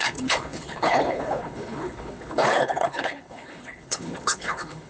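Metal spoon and chopsticks clinking against brass bowls during a meal: scattered short clinks, with a louder clatter about two and a half seconds in.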